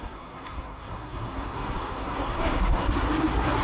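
Low rumbling noise that grows steadily louder over a few seconds, under a faint steady hum.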